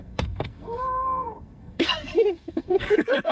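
Tesla Model 3 Boombox horn set to the goat sound: a click, then a recorded goat bleating several times in place of the horn.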